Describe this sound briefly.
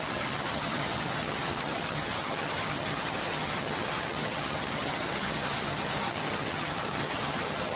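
Stream water rushing over rocks: a steady, loud, unbroken rush.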